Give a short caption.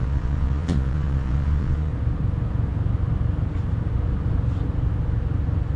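Steady low rumble with a faint hum, with a few light clicks of hands and parts moving inside a car door shell.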